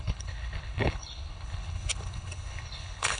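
Split halves of a small batoned log set down or dropped: one sharp wooden knock about three seconds in, with a few faint clicks before it, over a low steady rumble.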